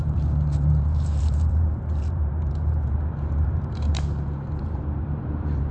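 Dry fallen leaves crackling and crunching underfoot in scattered clicks, over a steady low hum.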